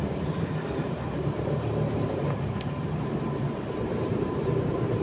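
Steady low mechanical rumble, like an engine running nearby.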